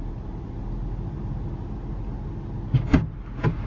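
A vehicle engine idling with a steady low hum. A sharp knock comes about three seconds in, and a lighter one half a second later.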